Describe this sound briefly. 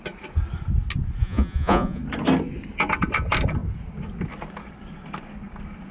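Hand tools and the air filter housing on a carburettor being worked loose.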